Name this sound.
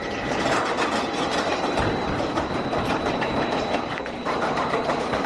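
roller coaster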